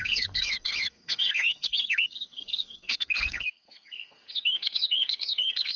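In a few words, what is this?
bulbul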